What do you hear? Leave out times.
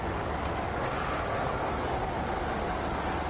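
Bus engine running loud and steady.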